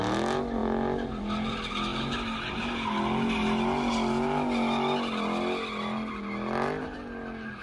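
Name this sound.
muscle car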